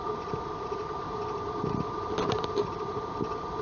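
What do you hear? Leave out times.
Steady mechanical hum.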